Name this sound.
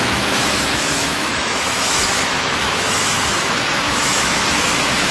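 road traffic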